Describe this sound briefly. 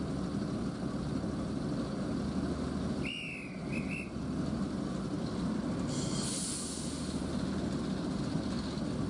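Diesel shunter's English Electric six-cylinder engine running steadily as it hauls a coaching train slowly along the platform.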